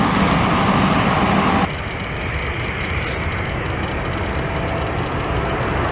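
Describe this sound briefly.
Boeing 777 twin jet engines running loud and steady as the airliner rolls along the ground.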